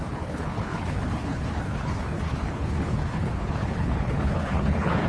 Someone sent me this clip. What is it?
Soundscapes > Urban
Splott - Distant Industrical Noise Traffic - Splott Beach Costal Path
splott, wales, fieldrecording